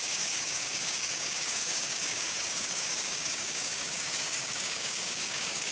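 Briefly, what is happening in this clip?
Crushed stone rattling and sliding across a vibrating screen deck, a steady dense hiss of many small stones.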